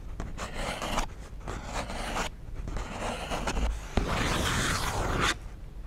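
Fingertips tracing over sketchbook paper, picked up close by a mini microphone lying on the page: a quiet series of scratchy rubbing strokes, the longest near the end.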